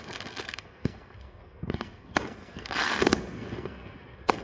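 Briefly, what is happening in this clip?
Aerial fireworks shells going off in a string of sharp bangs, some in quick clusters, with several longer rushing, crackling swells between them.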